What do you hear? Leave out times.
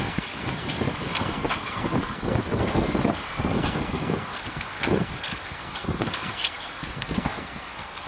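Rumble of heavy construction machinery, rising and falling irregularly, with scattered short knocks.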